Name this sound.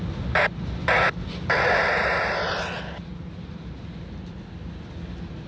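engine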